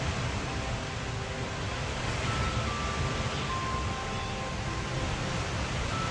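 Steady rush of a swollen valley stream, an even noise with no breaks.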